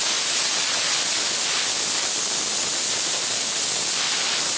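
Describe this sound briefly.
Steam cleaner's nozzle jetting hot steam: a loud, steady, high hiss.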